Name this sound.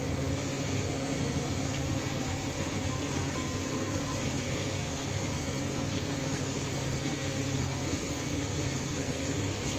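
frying pan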